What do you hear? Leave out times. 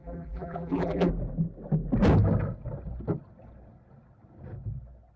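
Water splashing and rushing over a sea kayak's deck as the boat capsizes and is rolled back upright, heard as loud surges with sharp splashes.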